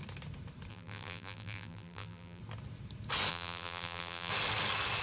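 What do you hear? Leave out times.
A few light clicks and rattles of handling metal parts.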